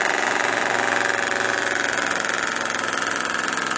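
Stock gasoline pickup truck engine running hard under load as the truck pulls a weight-transfer sled, a steady engine note whose pitch sags slightly partway through.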